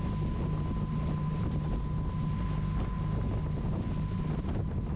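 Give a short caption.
Tour boat running at speed, with a steady low engine drone and a thin steady whine, under wind buffeting the microphone and the rush of the wake.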